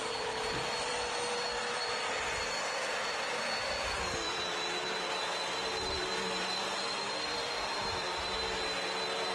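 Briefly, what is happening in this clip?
Bissell CleanView Swivel Pet upright vacuum running: a steady rush of air with a high motor whine.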